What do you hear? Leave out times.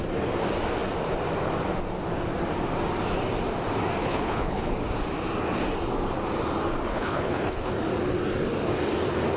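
Delta Boeing 737's twin jet engines running steadily as it taxis past close by.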